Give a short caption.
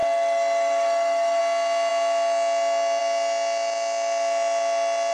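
Federal Signal 2T22 dual-tone outdoor warning siren sounding a steady chord at full speed.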